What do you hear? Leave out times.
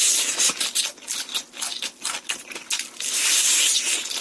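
A person biting into and chewing a rice-battered fried chicken drumstick close to the microphone.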